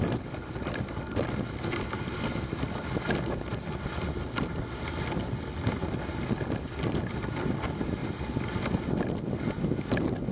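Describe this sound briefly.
Dog sled running along a snowy trail: a steady rumbling hiss of the runners on the snow, with frequent small knocks and clicks from the sled as it travels.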